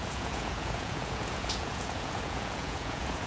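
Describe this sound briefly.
Steady, even hiss with many faint scattered ticks, sounding like rain.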